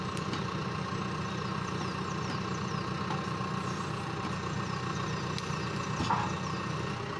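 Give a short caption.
John Deere 6115M tractor's diesel engine running steadily while it powers the hydraulic crane of a timber trailer loading logs.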